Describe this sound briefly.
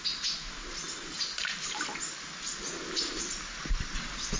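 Forest birds chirping in short, scattered high notes.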